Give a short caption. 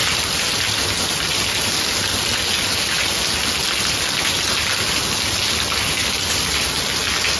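Heavy downpour: a dense, steady hiss of rain with countless fine drop ticks, falling on a flooded concrete yard and clay-tile roofs, with water streaming off the roof edges.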